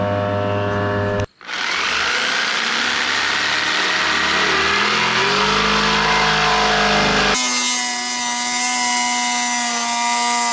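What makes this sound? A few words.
power tools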